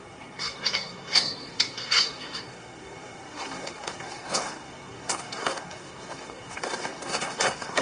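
Metal bolts and nuts from a trailer-hitch kit clinking and rattling as they are handled and sorted. A few bright ringing clinks come first, then a longer run of clatter from about three and a half to seven and a half seconds in.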